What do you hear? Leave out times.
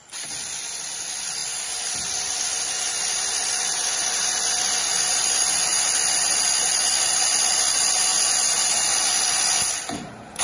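CNC router spindle cutting a wood-composite sheet.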